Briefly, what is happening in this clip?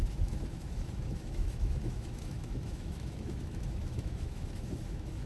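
Cabin noise inside a Tesla driving in heavy rain.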